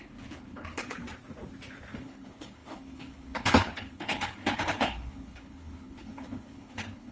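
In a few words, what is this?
angle grinder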